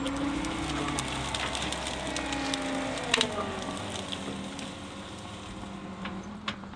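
John Deere 325G compact track loader's diesel engine running as it drives up and drops a grapple load of brush, with branches cracking and snapping, the loudest snap about three seconds in. The engine's pitch falls a little around the middle, then holds steady.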